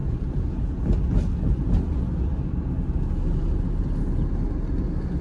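Road and engine noise inside a moving car's cabin, a steady low rumble. It cuts off suddenly near the end, leaving a much quieter room background.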